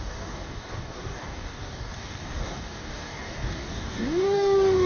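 Surf breaking and washing over the boulders of a rock jetty, a steady rushing noise. Near the end a louder single pitched sound rises quickly and then slowly sinks over about a second.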